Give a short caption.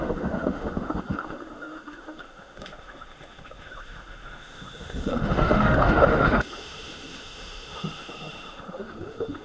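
Scuba regulator breathing, heard underwater: exhaled air bubbling out in about four loud rumbling bursts.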